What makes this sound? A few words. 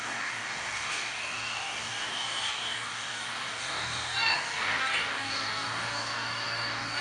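machine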